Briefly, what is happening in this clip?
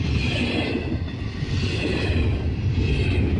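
Double-stack container freight train rolling past: a loud, steady rumble of the cars on the rails, with high wavering tones coming and going above it.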